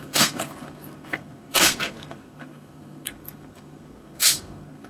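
Plastic retaining clips of a laptop screen bezel snapping loose as a plastic pry tool works around its edge: four sharp snaps, the loudest just over one and a half seconds in, with fainter clicks between.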